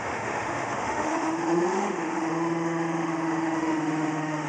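Large tractor engine running. Its pitch rises about one and a half seconds in, then settles and holds steady.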